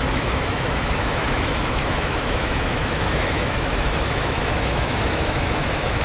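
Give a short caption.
Steady outdoor background noise, an even rumble and hiss with no distinct events.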